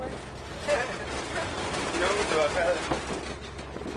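Engine rumble and road noise of a truck driving on a dirt road, heard from its open bed, with people's voices talking over it.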